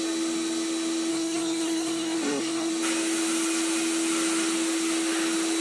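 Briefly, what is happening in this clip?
Media blast cabinet running: a continuous hiss of abrasive blasting from the nozzle against a pressed-steel toy truck cab, stripping its old paint and rust, over a steady low hum.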